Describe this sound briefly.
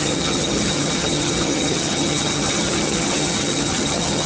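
Steady, even machinery hiss from a mobile grain-cleaning machine running while a wheel loader tips grain into its hopper, with a low engine running underneath.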